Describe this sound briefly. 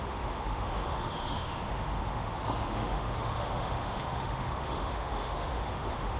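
Small birds chirping and calling now and then over a steady low outdoor background rumble.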